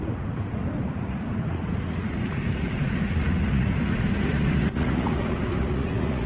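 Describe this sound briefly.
Outdoor background noise: a steady low rumble like distant traffic with wind on the microphone.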